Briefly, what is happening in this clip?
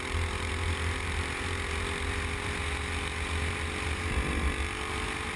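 Racing kart engine running hard on track, heard from the kart itself, its note sagging and climbing back slowly through the corners, with a heavy low rumble of wind on the microphone underneath.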